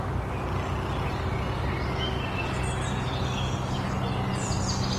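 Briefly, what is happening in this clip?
Small songbirds chirping and singing on and off in the surrounding trees over a steady low background hum.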